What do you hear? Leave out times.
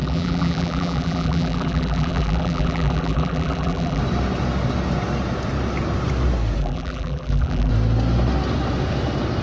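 Komatsu D31P bulldozer's diesel engine running hard.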